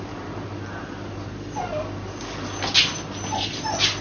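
A young dog whimpering faintly, with short falling whines near the middle and twice near the end. A single sharp click about three seconds in is the loudest sound.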